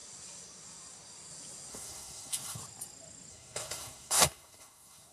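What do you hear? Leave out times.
Insects chirping steadily.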